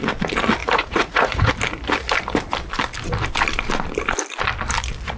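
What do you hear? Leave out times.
Close-miked eating of smoked sausages dipped in melted cheese sauce.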